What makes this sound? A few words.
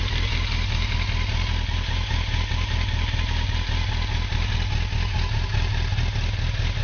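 motorcycle engine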